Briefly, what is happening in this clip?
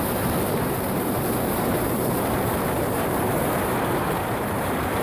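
Steady, loud rushing noise of wind over open river water.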